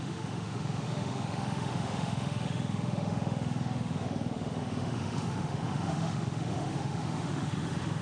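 A small engine running steadily, a little louder from about one and a half seconds in.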